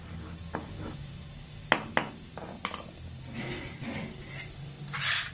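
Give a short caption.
A flat piece of wood rubbed back and forth over crushed pyrite on a concrete tile floor, grinding the rock to fine powder.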